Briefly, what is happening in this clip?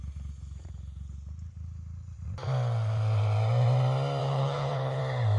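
Single-cylinder four-stroke quad ATV engine running.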